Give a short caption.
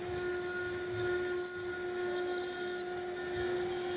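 Black Smith KS-1325 CNC stone carving router's spindle running with a steady whine as its engraving bit grinds into a stone slab, with a wavering gritty hiss from the cut.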